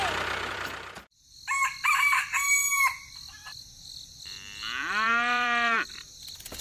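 Farmyard animal sounds: a chicken clucking in short calls, then a cow mooing once in one long call about four and a half seconds in.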